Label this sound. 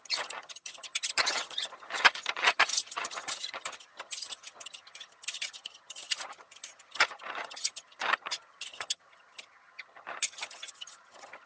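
hand tools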